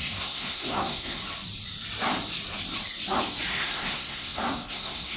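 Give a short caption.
Zheng Bang ZB3545TP pick-and-place machine running: a steady hiss and hum.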